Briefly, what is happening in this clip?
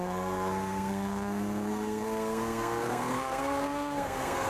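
Eaton M62-supercharged BMW 325i E36 Compact's M50B25 straight-six heard from inside the cabin, pulling in gear with the revs slowly climbing.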